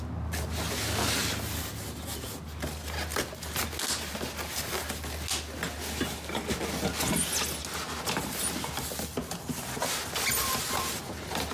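Cardboard shipping box being opened by hand: the lid and flaps rub, scrape and rustle, with a few sharp knocks of cardboard, over a steady low hum.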